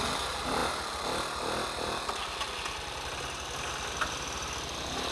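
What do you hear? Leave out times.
A geared motorcycle being tow-started on a rope. A few light knocks and clicks come first as the strap is handled.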